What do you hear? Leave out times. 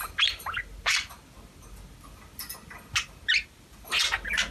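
Male budgerigar chirping and chattering in quick, scratchy calls.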